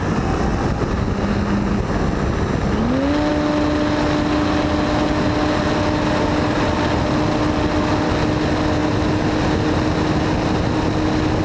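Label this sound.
model airplane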